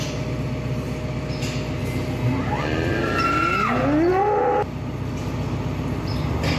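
A single long moo from cattle, starting about two and a half seconds in: the pitch rises, then the call breaks into a higher held tone and cuts off suddenly. A steady low hum runs underneath.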